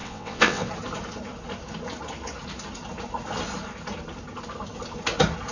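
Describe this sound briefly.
A utensil stirring thick curry in a pot.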